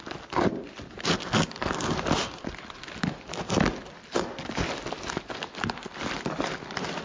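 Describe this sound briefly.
Cardboard shipping box being opened and unpacked by hand: packaging crinkling and rustling, with irregular knocks and scrapes of cardboard.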